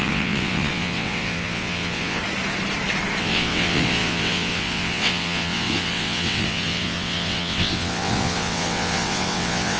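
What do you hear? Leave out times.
Rollover gantry car wash running over a car: a steady motor hum under the wash of spraying water and rotating brushes.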